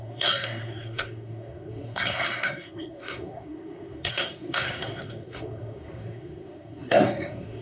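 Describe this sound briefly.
Metal spoon scraping and knocking against a small ceramic bowl as spice pastes and salt are tipped into a plastic blender jar. It makes a handful of sharp clinks and short scrapes.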